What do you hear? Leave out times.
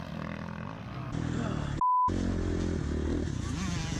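Motocross bike engine revving up and down as the bike is ridden round a dirt track, heard close up from the bike itself. Four short, loud single-tone bleeps cut out the sound.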